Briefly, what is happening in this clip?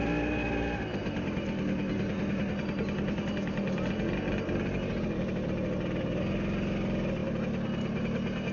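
Vintage car engine running steadily.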